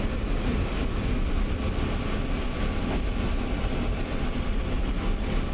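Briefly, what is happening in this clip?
Ordinary diesel bus heard from the driver's cabin while cruising on a highway: steady engine drone mixed with road noise.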